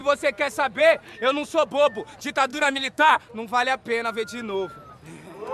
Av. Paulista, São Paulo - MCs Battle in Sao Paulo (Batalha Racional)
Batalha Racional on Avenida Paulista each Friday.
Recorded on 16th of March 2018.
With: Camoes, Koka, 247, Bone, Igao, Coiote, Skol, Neguinao, Kevao, Segunda Vida, Viñao Boladao, Luizinho, Danone, Fume...
Recorded by a MS Setup Schoeps CCM41+CCM8 on a cinela suspension/windscreen.
Recorder Sound Devices 633
São Paulo - SP, Brazil, 16 March